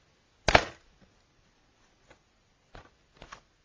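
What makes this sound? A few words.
DVD case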